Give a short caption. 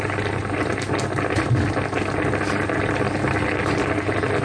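Curry broth bubbling at a boil in a wok.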